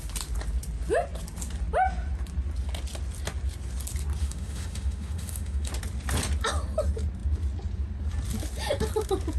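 Flip-flop footsteps on a concrete walkway and a clear plastic bag of popcorn crinkling as it is handled and set down, over a steady low rumble. Two short rising calls come about a second in.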